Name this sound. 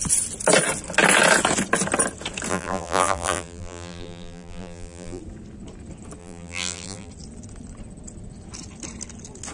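metal chain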